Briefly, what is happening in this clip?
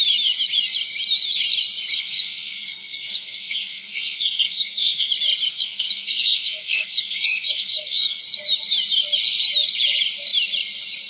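Natural bush ambience: a dense, steady chorus of many high chirping calls from birds and insects. A lower call repeats in short pulses through much of it.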